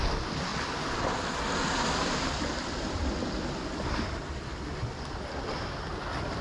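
Sea surf washing against a rocky coastal point, with wind blowing across the microphone; the rushing noise swells and eases a little.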